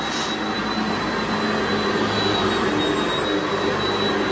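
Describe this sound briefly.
Sanitaire SC-679K upright vacuum cleaner running on a shag carpet.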